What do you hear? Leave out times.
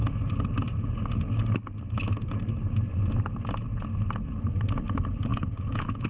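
Yamaha TW200's single-cylinder four-stroke engine running steadily as the bike rides a rough gravel road.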